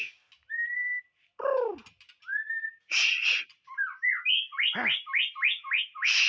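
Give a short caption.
Young caged white-rumped shama (murai batu) singing: clear whistled slurs and sweeps broken by a few harsh, noisy chattering calls.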